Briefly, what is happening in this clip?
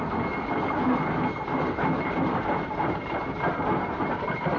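Steam roller's engine running as it hauls its trailers along, a steady mechanical chuffing with a hiss of steam.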